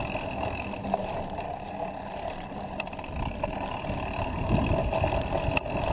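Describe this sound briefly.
Mountain bike rolling along a dirt singletrack, picked up by a handlebar-mounted camera: a steady rush of knobby tyres on dirt and wind over the microphone, broken by frequent small jolts and rattles as the bike hits bumps.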